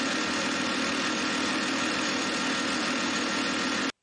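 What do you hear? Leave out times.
Metal lathe running with a hand wire brush scrubbing the threads of a spinning threaded rod, a steady loud rasping.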